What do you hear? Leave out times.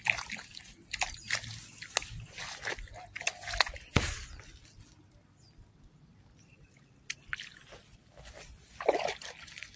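Rice plants rustling and brushing in irregular bursts, with several quieter stretches between them, over a faint steady high hiss.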